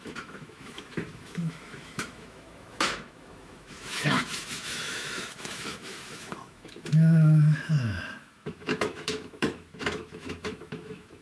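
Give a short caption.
Painting gear being cleared from a wooden worktable: scattered knocks and clicks of a palette, bulldog clips and brushes being picked up and put down.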